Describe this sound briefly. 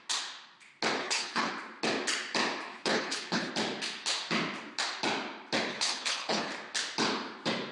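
Step dancing: sharp foot stomps on a wooden floor mixed with hand claps, hit in quick rhythmic patterns of several beats with short breaks between phrases.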